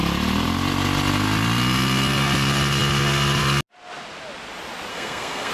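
A vehicle engine revving up, its pitch rising for about two seconds and then holding steady, until it cuts off abruptly. Then the steady rush of flowing water, swelling.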